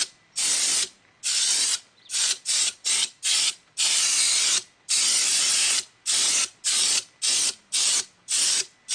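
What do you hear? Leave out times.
Homemade venturi spray gun, a compressed-air blow gun drawing paint up a pen tube from a plastic cup, fired in repeated bursts of loud air hiss as it sprays.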